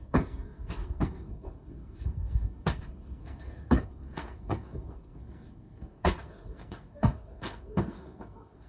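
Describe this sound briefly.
A person doing burpees with a jump clap.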